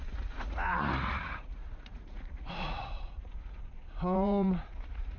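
Mountain bike rolling downhill over dirt and gravel, with a steady low rumble of wind on the microphone and tyre noise. The rider lets out a short held vocal sound near the end.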